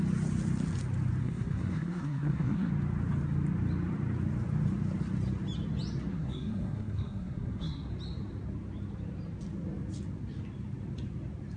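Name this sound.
engine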